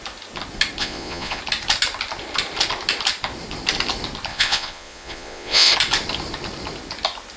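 Irregular typing on a computer keyboard, a quick patter of key clicks, with one louder brief noise about five and a half seconds in.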